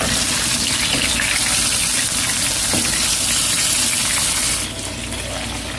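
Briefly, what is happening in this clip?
Atka mackerel fillets coated in potato starch sizzling in plenty of oil in a frying pan, with a few short taps of a spatula as the fillets are turned.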